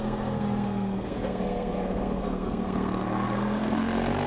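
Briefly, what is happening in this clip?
Yamaha MT-10's crossplane inline-four engine heard on board at speed, revs climbing in long pulls and dropping away sharply several times through gear changes and corner entries.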